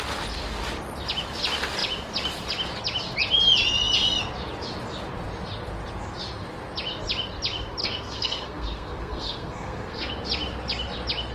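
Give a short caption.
Bird chirping in short, rapid runs of high notes that repeat again and again.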